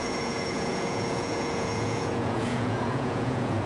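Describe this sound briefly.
Haas ST30 CNC lathe turning a metal part, with a steady high-pitched whine from the cut over the running machine.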